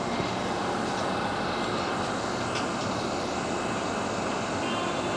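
Inside an Athens Metro carriage, the train running and slowing into a station: a steady rumble and rush of wheels and motors. Faint whining tones run through it, and a few higher thin tones join near the end.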